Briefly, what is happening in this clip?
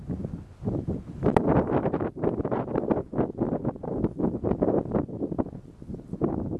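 Wind buffeting the microphone in uneven gusts, with rustling.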